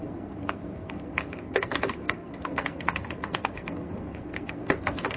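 Computer keyboard typing: short bursts of keystroke clicks with brief pauses between them.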